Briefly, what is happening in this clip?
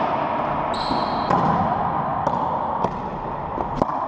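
Racquetball ball strikes and bounces, sharp cracks at irregular intervals, each ringing on in the enclosed hardwood court, with players' voices between them.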